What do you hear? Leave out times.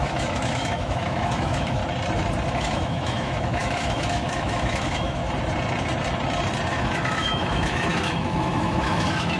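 Tractor engine running as it pulls a Mahindra super seeder through the field, with the seeder's working parts rattling in the soil.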